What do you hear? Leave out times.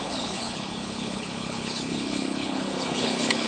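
A large flock of small birds chirping and calling together at once, a dense, continuous chorus of overlapping twitters.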